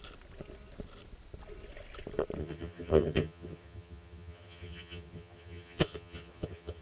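Scattered small knocks and rustles of handling, with one sharp knock about five and a half seconds in and a few short squeaks after it.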